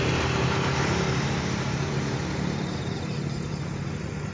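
Small motorcycle engine running as it passes and rides off down the road, fading steadily away.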